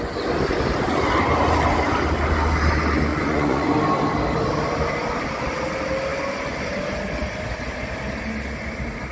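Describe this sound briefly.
Electric trams passing on a curved track, two in turn. The first runs past close and loud with rail rumble and a steady whine.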